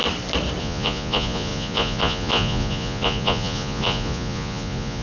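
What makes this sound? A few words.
clicks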